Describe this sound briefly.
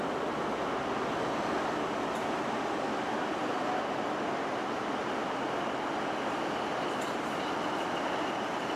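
Class 150 Sprinter diesel multiple units standing at the platform with their underfloor diesel engines running steadily at idle, loud and unchanging.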